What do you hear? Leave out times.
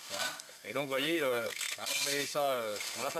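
A man's voice speaking quietly.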